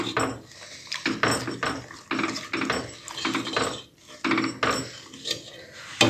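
Silicone whisk stirring a thin batter of molasses, water, flour and starch in a stainless steel pot, with irregular scraping and knocks against the pot's sides, the loudest near the end.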